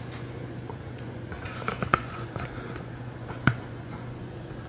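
Low steady hum with a few faint, sharp clicks or taps, two close together about two seconds in and one more a little past three and a half seconds.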